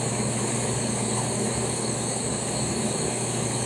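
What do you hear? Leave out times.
Steady machine hum and hiss with a constant low tone, unchanging throughout.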